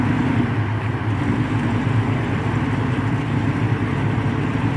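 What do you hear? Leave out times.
Ward LaFrance series 2 heavy wrecker's engine running steadily at low speed.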